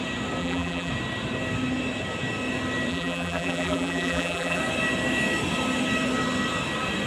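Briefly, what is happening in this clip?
Jet airliner running on the apron at close range: a loud, steady roar with several steady whining tones over it.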